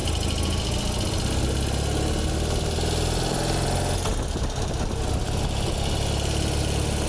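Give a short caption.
A 1976 BMW R60/6's air-cooled flat-twin engine idling with an even beat.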